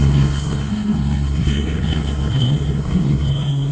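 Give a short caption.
A motor vehicle's engine running close to the microphone.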